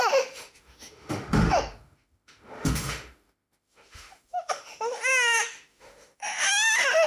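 Infant crying in wavering wails, a brief cry at the start, another about four and a half seconds in, and a longer one near the end, with two dull thumps in the pause between.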